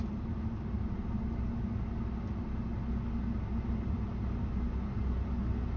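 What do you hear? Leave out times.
Steady hum and low rumble of a Tesla Model Y's climate-control fan running in Dog Mode, heard inside the closed, parked cabin.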